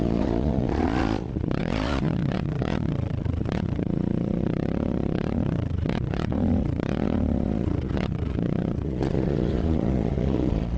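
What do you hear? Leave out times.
2019 Yamaha Raptor 700R's single-cylinder four-stroke engine running under throttle on a dirt trail, its pitch rising and falling as it revs, with clattering and scraping knocks over the bumps.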